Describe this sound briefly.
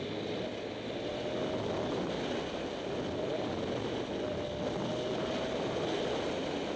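Motorcycle engine running at a steady pace while riding across rough grass, mixed with heavy wind noise on the helmet-mounted microphone.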